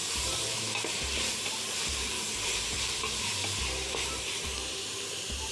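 Vegetable filling frying in a stainless steel pot and stirred with a wooden spoon: a steady sizzle, with a couple of light knocks of the spoon against the pot.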